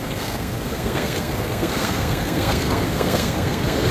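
Shallow surf washing in over the sand, a steady rush that slowly grows louder, with wind buffeting the microphone.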